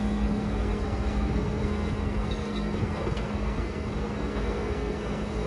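Komatsu PC200 hydraulic excavator's diesel engine running steadily with a low rumble while the machine swings its arm. A steady hum from the machine fades about halfway through.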